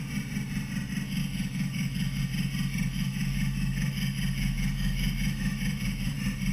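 Wilesco toy steam engine running at speed: its small oscillating cylinder chuffs in a fast, even beat as the flywheel spins, over a steady hiss.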